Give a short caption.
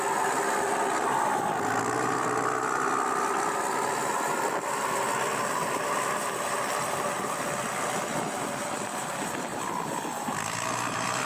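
Kubota M6240SUH tractor's turbocharged diesel engine running through a new aftermarket exhaust pipe, idling with its pitch rising and falling a few times as it is revved.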